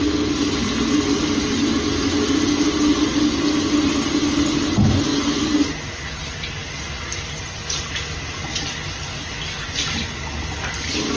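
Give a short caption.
Bathroom sink tap running into the basin while a face is rinsed.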